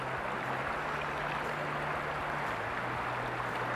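Steady rush of flowing stream water.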